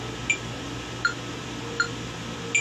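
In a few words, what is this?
metronome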